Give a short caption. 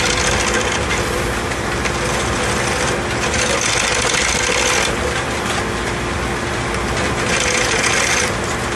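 Homemade wooden spring-pole lathe working, the spindle driven back and forth by the treadle rope while a flat chisel, held on its side like a skew, cuts a bead into the wood.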